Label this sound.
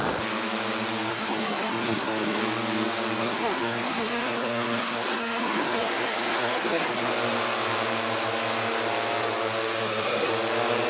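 drone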